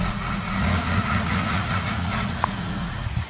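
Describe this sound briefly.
An engine idling with a low, steady rumble.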